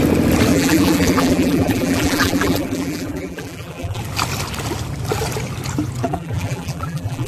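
A small engine hums steadily, then fades away about two and a half to three and a half seconds in. Water trickles and laps at the river's edge throughout, with a few light knocks.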